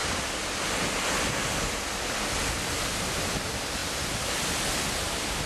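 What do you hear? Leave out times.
Big ocean waves breaking against rocks and surf rushing over the boulders, a loud continuous wash of water noise, with wind gusting across the microphone.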